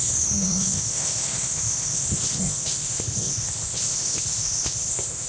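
High-pitched insect chorus, swelling and fading in slow waves about every two seconds, over faint low sounds and a few soft clicks.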